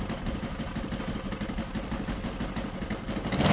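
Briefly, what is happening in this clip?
VT 85 2R 85cc inline-twin four-stroke gasoline model aircraft engine running with its propeller turning.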